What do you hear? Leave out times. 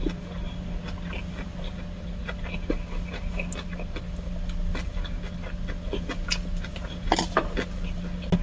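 A person chewing and biting into pork bulgogi wrapped in cabbage leaves, with soft mouth sounds and small clicks. A steady low hum runs underneath.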